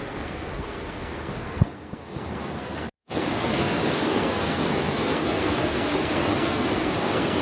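Stream water rushing and splashing down a narrow rock gorge under a wooden boardwalk, a steady rushing noise. It cuts out for a moment about three seconds in and comes back louder. There is a single sharp knock about one and a half seconds in.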